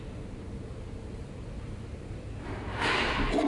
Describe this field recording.
quick exploration of a city wc, moving in from the outside souvenir stand. a short electric blackout blocked the exit for a while.